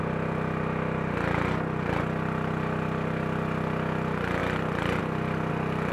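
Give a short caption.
Portable hydraulic bandsaw mill's engine running steadily while its hydraulic log turner lifts and rolls a large hardwood log on the bed.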